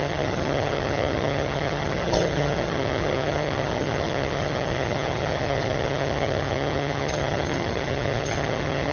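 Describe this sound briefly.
Steady mechanical hum of a running machine.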